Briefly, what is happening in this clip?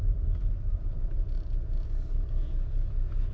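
Cabin sound of a 2018 Volvo XC90 D5, with its four-cylinder diesel engine and tyres making a steady low rumble as the car drives slowly.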